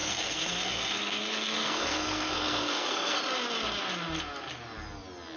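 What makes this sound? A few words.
mixer grinder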